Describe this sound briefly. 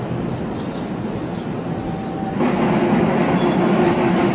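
Heritage streetcar running on street-embedded rails.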